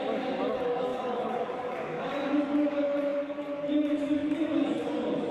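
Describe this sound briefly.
Futsal ball kicks and bounces on a wooden sports-hall floor, with players' and spectators' shouting voices echoing in the large hall.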